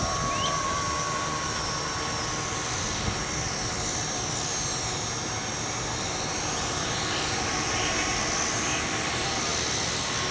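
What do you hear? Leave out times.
Radio-controlled tricopter in flight, its three electric motors and propellers giving a steady whine whose pitch wavers a little as it manoeuvres. Wind rumbles on the microphone underneath.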